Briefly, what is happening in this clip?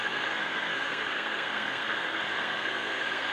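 Steady whine of the propeller motor on the small aircraft carrying the camera, heard close up on the onboard microphone with a hiss of wind. The pitch holds level throughout.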